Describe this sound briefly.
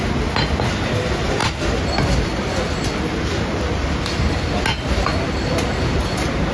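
Butcher's cleaver chopping goat meat on a wooden chopping block.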